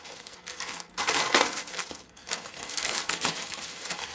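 Thin plastic packaging crinkling and rustling unevenly as it is pulled open and handled.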